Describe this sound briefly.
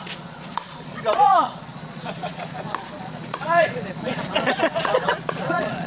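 Pickleball rally: paddles striking a hard plastic ball in a long string of sharp pops, sometimes two or three in quick succession.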